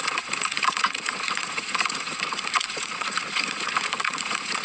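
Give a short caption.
Wood logs burning in a fireplace, crackling with many quick, irregular sharp snaps over a soft hiss.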